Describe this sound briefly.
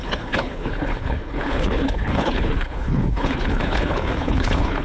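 Deviate mountain bike on downhill tyres ridden fast over a rough, rocky trail: wind rushing over the camera microphone, tyres rumbling and frequent sharp clicks and knocks from the bike.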